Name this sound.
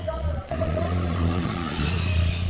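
vehicle engine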